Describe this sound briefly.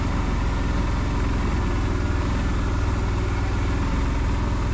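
Can-Am off-road vehicle's engine running steadily while driving, a constant low drone with no revving.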